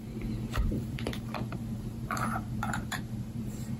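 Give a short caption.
A metal screw lid being twisted off a small glass jar and the jar handled, giving a scatter of light clicks and knocks.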